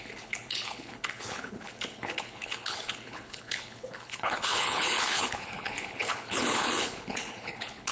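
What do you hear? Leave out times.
Close-up chewing and biting of braised pork belly and pickled cabbage with rice, with many small wet mouth clicks throughout.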